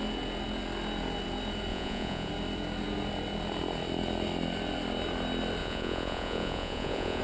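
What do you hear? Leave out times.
Electric 700-size RC helicopter (Agile 7.2 with a Pyro 750 brushless motor on 14S) hovering: a steady buzz of the rotor blades and motor, with a thin high whine held on one pitch.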